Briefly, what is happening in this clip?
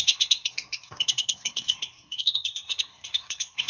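European goldfinches giving their fast, dense twittering of short call notes, the chatter wild goldfinches use to call to one another.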